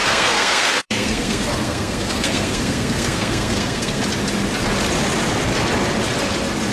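Loud, steady industrial plant noise: a bright hiss that breaks off sharply about half a second in, then a rougher rumbling din with a faint steady hum and scattered small ticks.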